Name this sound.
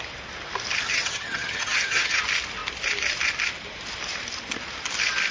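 camera shutter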